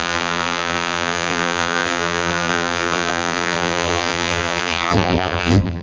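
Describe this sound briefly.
Water rushing and splashing around a Land Rover Defender's wheel as it drives through a river ford. The noise is loud and steady for most of the time.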